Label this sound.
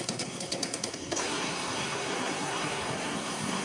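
chipping hammer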